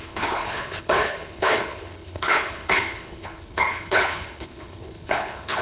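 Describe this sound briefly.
Metal spatula stirring and scraping corn kernels around a frying pan: irregular runs of quick scrapes and clinks with short pauses, over a faint sizzle of the corn frying.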